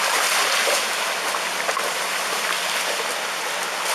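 Tsunami floodwater flowing, a steady rushing hiss with scattered small clicks and splashes.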